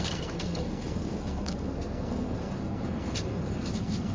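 Metro bus heard from inside its cabin while riding: a steady, loud low rumble with a few short rattles and clicks.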